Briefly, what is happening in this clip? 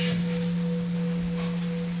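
A struck singing bowl rings on and slowly fades.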